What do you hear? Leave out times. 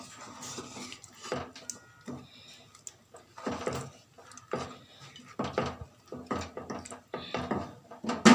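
A spatula stirring chicken pieces through a thick gravy in a nonstick frying pan, scraping the pan with irregular strokes and an occasional sharp knock.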